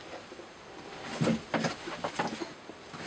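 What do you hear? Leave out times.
Several light clicks and knocks at irregular intervals.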